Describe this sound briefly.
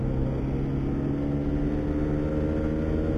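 Yamaha Factor 150 single-cylinder motorcycle engine pulling hard under full throttle at highway speed.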